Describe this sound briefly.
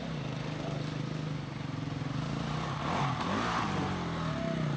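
Several enduro dirt bike engines revving up and down, with the pitch rising and falling again and again as the bikes are worked over rough ground.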